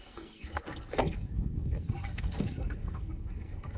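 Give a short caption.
Water lapping and slapping against a small drifting boat's hull, with wind on the microphone and scattered knocks from handling the rod.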